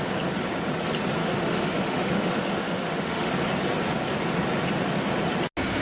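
Large deep-hole boring machine running steadily as the steel workpiece turns on its rollers during a trepanning cut, a continuous mechanical noise. The sound cuts out for an instant just under six seconds in, then carries on.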